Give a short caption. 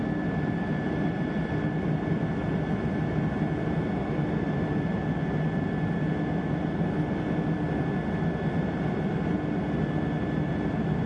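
Cabin noise of a 2001 Eurocopter EC120 Colibri helicopter in cruise flight: a steady turbine whine with several high tones over a constant rumble from the engine and rotors.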